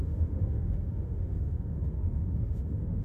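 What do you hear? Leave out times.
A car driving along the road: the steady low rumble of tyres and engine.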